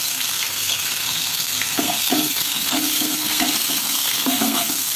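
Sliced onions sizzling in hot mustard oil in a pan, with a spatula stirring them from about one and a half seconds in.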